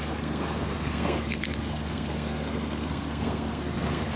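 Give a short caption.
Wind on the microphone over small waves lapping at a sandy shore, a steady rushing noise.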